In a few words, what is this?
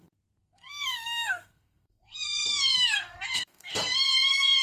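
cat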